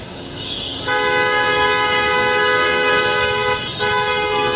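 A vehicle horn sounding in two long steady blasts, the first about two and a half seconds long and the second about a second, over a steady street background.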